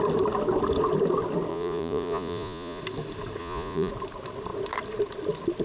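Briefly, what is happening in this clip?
Scuba regulator breathing underwater: a hiss on each inhalation and a gurgling rush of exhaust bubbles on each exhalation.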